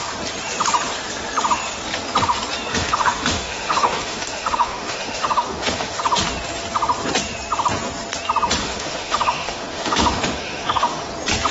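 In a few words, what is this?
animal call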